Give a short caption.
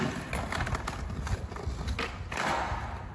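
Skateboard wheels rolling over stone paving slabs with a steady rumble, broken by several sharp clacks.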